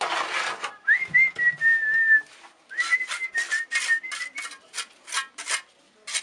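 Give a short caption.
Steel trowel scraping wet mortar across a concrete block wall in repeated short strokes.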